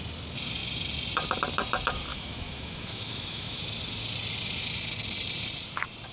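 A quick run of six sharp clicks about a second in, with one more click near the end, over a steady high hiss.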